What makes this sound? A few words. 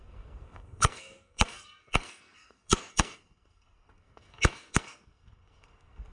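pistol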